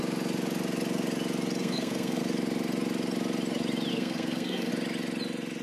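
Motor of a long wooden river boat running steadily under way, easing off slightly near the end.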